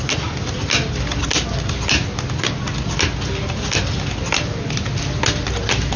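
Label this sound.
trading cards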